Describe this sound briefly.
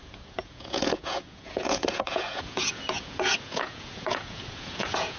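Tramontina chef's knife finely chopping onions and tomatoes on a wooden cutting board.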